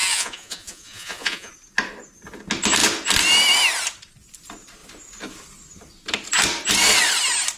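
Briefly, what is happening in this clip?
Cordless drill-driver with a socket spinning in about five short trigger bursts, its whine rising and falling with each, undoing the bolts of a quad's foot peg, with short clicks between the bursts.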